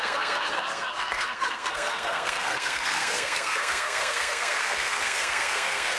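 Studio audience laughing and applauding after a punchline. A dense, steady wash of clapping fills out about two and a half seconds in.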